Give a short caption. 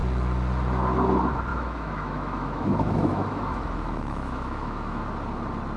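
Mazda MX-5's four-cylinder engine heard through its stock exhaust, pulling uphill. The engine note steps up and down with throttle and gear changes.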